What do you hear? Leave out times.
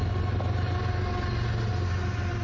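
CSX freight train.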